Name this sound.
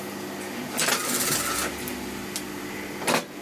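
sewing machine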